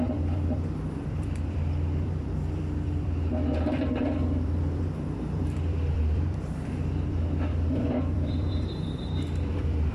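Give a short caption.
Hydraulic press-in pile driver (Giken Silent Piler) and its power unit running steadily, a low engine drone, as it jacks a sheet pile into the ground. A few short, louder knocks come from the machine during the stroke.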